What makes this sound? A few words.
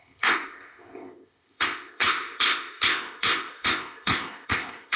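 hammer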